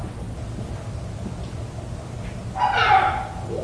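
A dog barks once, loudly, about three seconds in, over a steady low rumble of background noise.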